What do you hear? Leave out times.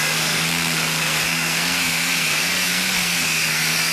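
Modified pulling tractor's engine running under load at high, steady revs.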